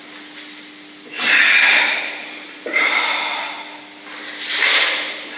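A man breathing hard, with four heavy exhalations about every one and a half seconds during strenuous push-ups. The first, about one and a half seconds in, is the loudest, and the last runs on at the end.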